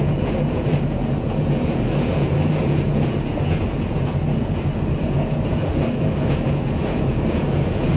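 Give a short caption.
Narrow-gauge park railway train running, heard from its open passenger carriage: a steady rumble of the wheels on the track with faint clicks now and then.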